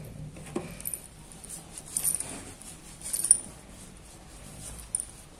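Soft rubbing and rustling as cream is wiped off the back of a hand with a tissue, with a few brief crisp, high rustles or clinks about one and a half and three seconds in.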